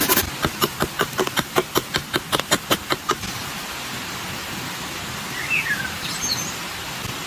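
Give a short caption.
Hatchet chopping a green branch resting on a log.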